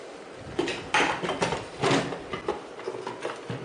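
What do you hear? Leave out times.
Hard plastic parts of a rotating dry-food dispenser knocking and clicking as it is handled and fitted together.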